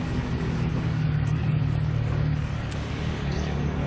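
A motor engine running with a steady low rumble, a little stronger in the middle and easing near the end.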